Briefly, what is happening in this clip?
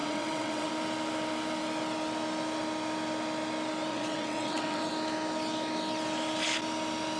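A vacuum motor running steadily with a constant whine as its hose sucks adult yellowjackets off nest comb.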